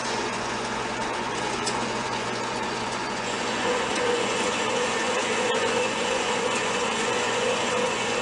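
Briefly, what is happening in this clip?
Jet horizontal metal-cutting band saw running and cutting through a steel tube, slicing off a ring.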